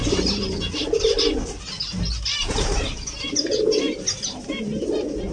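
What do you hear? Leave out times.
A flock of zebra finches calling and chattering continuously, with a lower-pitched repeated call from a bird not in view running underneath.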